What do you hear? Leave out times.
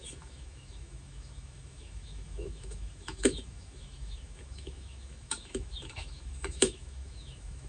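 Scattered plastic clicks and knocks as the lid and flip-up straw spout are fitted and screwed onto a one-gallon plastic water bottle, over a low background rumble.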